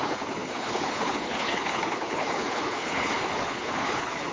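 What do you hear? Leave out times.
Diesel-hauled passenger train passing through the station: a steady low engine drone.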